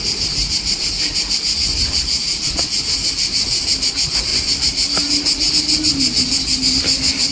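Summer cicadas in the riverside trees, a loud chorus pulsing fast and evenly, with a few faint ticks of footsteps on the dry dirt path.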